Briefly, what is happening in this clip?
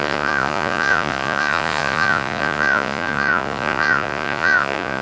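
Steady wind and water noise on the microphone over a faint low hum.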